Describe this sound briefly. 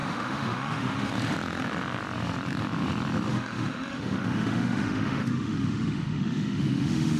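Several dirt bike engines revving as a pack of riders passes close on a dirt track.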